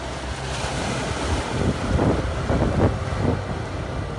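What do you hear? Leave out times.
Sea surf breaking and washing up a pebble beach, with wind rumbling on the microphone.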